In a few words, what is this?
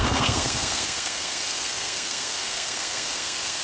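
static hiss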